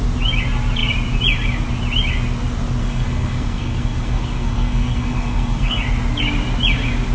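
A bird chirping in two short runs of about four quick calls each, over a steady low hum.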